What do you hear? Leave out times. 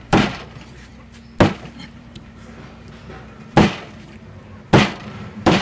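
Meat cleaver chopping a whole raw chicken into pieces on a round wooden chopping board: sharp, separate chops in irregular runs of several, with short pauses between the runs.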